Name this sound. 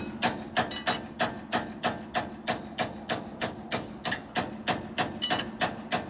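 hammer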